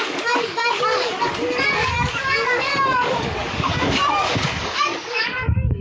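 Several young children's voices calling and chattering over one another as they play in a shallow pool, with some splashing of water.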